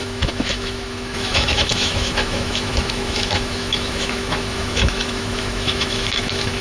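Knife paring the rib bones and pin bones out of a horse mackerel fillet: faint cutting and scraping with scattered light clicks.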